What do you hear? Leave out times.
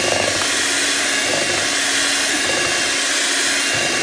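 Electric hand mixer running steadily, its beaters whipping cream in a bowl: an even motor whir with a constant hum.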